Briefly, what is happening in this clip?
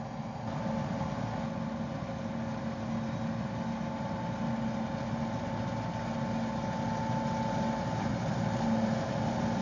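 John Deere 1470 combine harvester running under load while threshing wheat: a steady mechanical hum with several held tones, growing louder as the machine comes closer.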